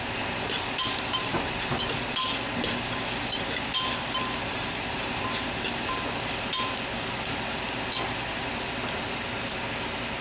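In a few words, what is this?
frying onions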